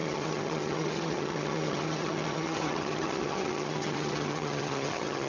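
City transit bus heard from inside the cabin while under way: the engine and drivetrain make a steady drone with a held hum, which steps down in pitch about four and a half seconds in.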